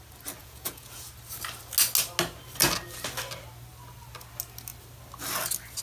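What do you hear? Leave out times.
A long tailor's ruler handled on a worktable.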